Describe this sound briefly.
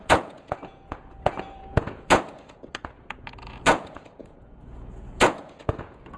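AR-15-style rifle firing .223 rounds in slow, deliberate semi-automatic fire.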